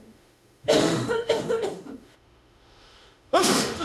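A person coughing, a run of three harsh coughs about a second in, then one more sharp burst near the end.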